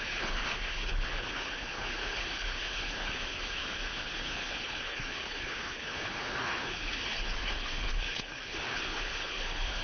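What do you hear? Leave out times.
Steady rush of water from a FlowRider sheet-wave machine pouring over the ride surface, heard up close, with louder surges of spray several times.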